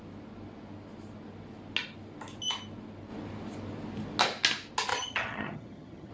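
Xiangqi pieces clacking on the board as moves and a capture are made: a couple of light clicks about one and a half seconds in, then a quick run of louder clacks around four and a half seconds in.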